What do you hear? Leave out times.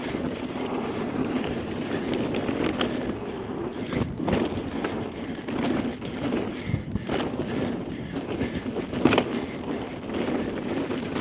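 Mountain bike running fast down a dry dirt trail: a steady rush of tyres on loose dirt, broken by frequent knocks and rattles as the bike goes over bumps.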